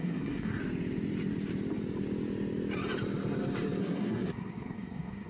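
Small motorcycle engine running at low, steady revs, with a fast even pulsing in its rumble. The sound drops and changes about four and a half seconds in.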